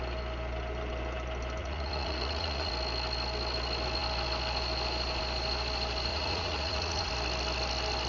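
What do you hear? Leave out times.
Milling machine running steadily with a high whine over a low hum.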